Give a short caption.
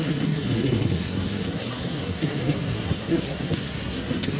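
Passenger train coach running along the track, heard from the open coach doorway: a steady low rumble of wheels on rails.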